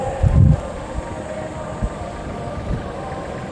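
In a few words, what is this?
race car engine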